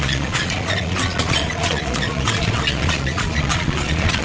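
Horse's hooves clip-clopping on the street, a run of irregular clicks, over the steady low hum of an idling engine.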